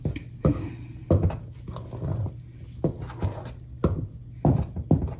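Flour being mixed by hand in a metal bowl: irregular knocks against the bowl, roughly one or two a second, with soft scraping and rustling of the dry flour between them.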